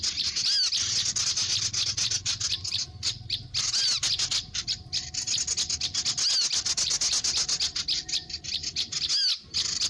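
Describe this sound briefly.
Bird-lure recording of small songbirds: a dense chatter of rapid, high-pitched chirps and twitters, breaking off briefly a few times. It is a lure call played to draw small birds in.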